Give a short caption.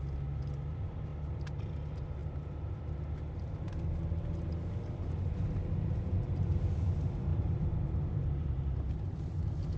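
Road and engine noise inside a moving car.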